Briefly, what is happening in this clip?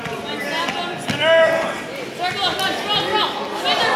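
Spectators' and coaches' voices echoing in a large gym: overlapping chatter.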